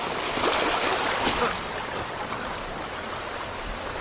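Small waves washing and trickling among rounded lava rocks at the shoreline, a steady wash that swells a little about half a second in.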